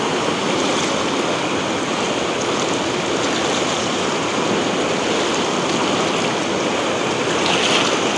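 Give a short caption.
Steady rushing of a fast, swollen river flowing past the bank.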